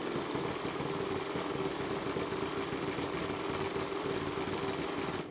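Stuart Models triple expansion model steam engine running fast: a steady hiss of exhaust with a quick, even beat, stopping abruptly about five seconds in.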